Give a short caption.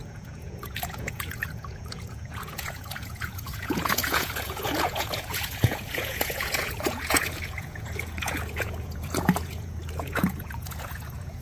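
A dog wading through a shallow creek, its legs splashing and sloshing the water over the steady trickle of the stream.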